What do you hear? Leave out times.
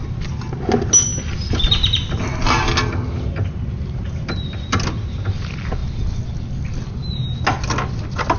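Scattered clicks and clinks of a socket ratchet and metal parts being worked on a 13mm nut.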